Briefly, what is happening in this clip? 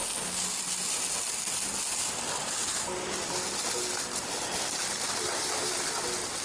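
Rustling of a cat wand toy's streamers as it is waved and dangled over kittens.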